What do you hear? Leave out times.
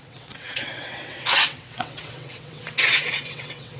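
Metal gas stove burner parts being scrubbed with a brush in water: irregular scraping, knocking and clattering of the parts.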